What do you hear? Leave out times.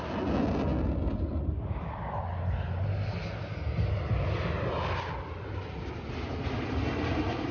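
F-16 Fighting Falcon fighter jets flying past with a loud, steady jet roar. Tones in the roar sweep down in pitch as the jets pass.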